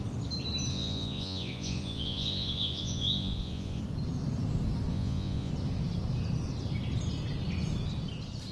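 Small birds chirping and singing in quick, high, gliding calls over a steady low background rumble. The calls are busiest in the first three seconds, come back more faintly near the end, and everything fades out at the close.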